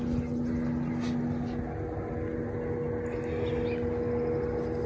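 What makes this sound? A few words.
hum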